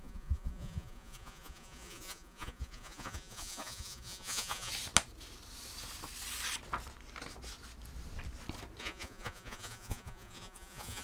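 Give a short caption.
Close-up handling noise: a blouse sleeve and hands rustling against the microphone.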